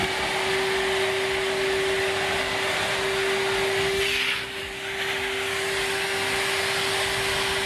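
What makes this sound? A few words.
vacuum cleaner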